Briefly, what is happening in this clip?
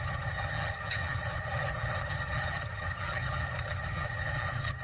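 Side-by-side UTV's engine running steadily under way on a dirt trail, heard from inside the open cab as a low drone.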